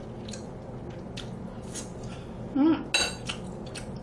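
Metal utensils clinking against a stainless steel bowl: a few faint clicks, then one sharp, ringing clink about three seconds in.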